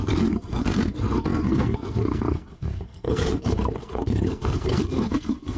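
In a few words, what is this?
lion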